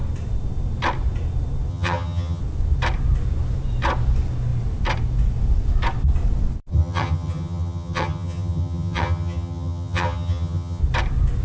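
A clock ticking steadily, about two ticks a second with every other tick louder, over a low hum.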